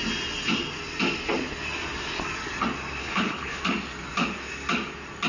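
Drum of a wedding procession beating steadily, about two strokes a second, over a steady background hiss.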